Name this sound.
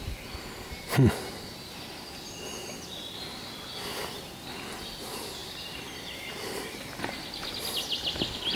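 breathing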